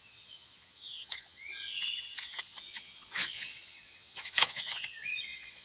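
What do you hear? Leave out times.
Birds chirping in short high calls, over a few sharp clicks and swishes from a spinning rod and reel being cast and reeled.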